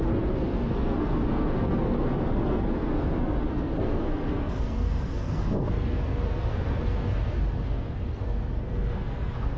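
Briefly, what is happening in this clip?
Wind blowing over the microphone on a cruise ship's open deck at sea, over a steady low rumble from the ship.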